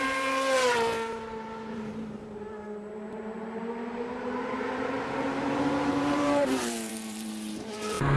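Motorcycle engine running on the road: its note glides down about half a second in, climbs slowly for several seconds, and drops sharply about six and a half seconds in. Just before the end it cuts to a different, lower and steadier engine sound.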